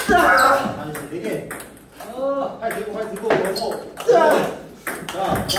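Table tennis balls being struck in a multiball drill: quick sharp clicks of the ball off rubber-faced paddles and bouncing on the table, one after another.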